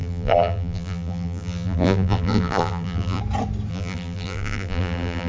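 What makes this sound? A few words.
cutting board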